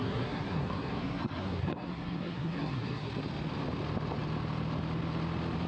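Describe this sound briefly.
KTM 250 Duke's single-cylinder engine running while the bike is ridden, its pitch climbing and dropping with throttle and gear changes.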